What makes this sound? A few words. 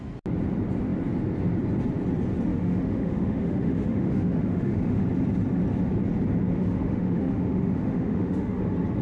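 rumble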